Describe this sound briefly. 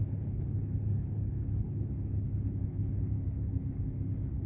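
Steady road noise and engine rumble inside a moving car's cabin.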